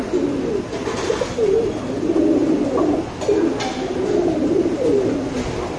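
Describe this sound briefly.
Domestic pigeons cooing continuously, a low wavering murmur of many overlapping coos.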